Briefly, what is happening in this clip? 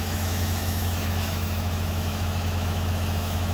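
A heavy engine idling steadily: a low, even hum with a constant hiss over it.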